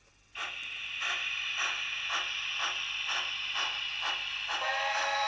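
Model steam locomotive's sound module hissing with steam chuffs about twice a second. About four and a half seconds in, a held chord of several steady tones joins.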